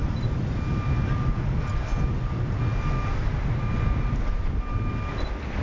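A truck's reversing alarm beeping steadily, about one half-second beep each second, as the semi-trailer backs up, over a heavy low rumble.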